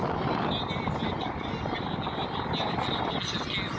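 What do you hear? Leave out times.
A formation of four military attack helicopters flying overhead, their rotors and engines making a steady, continuous noise, mixed with voices.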